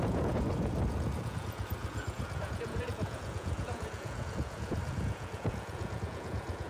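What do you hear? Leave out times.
Motorcycle engine running while riding on an open road, heavily covered by wind buffeting on the microphone.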